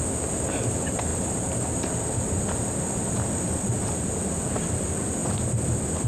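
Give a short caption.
Crickets chirring in one unbroken, steady high-pitched drone.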